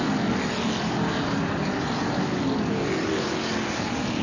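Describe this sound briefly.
A pack of modified race cars racing past, their V8 engines loud and steady.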